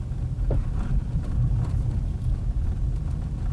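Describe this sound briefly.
A car driving: a steady low rumble of engine and road noise.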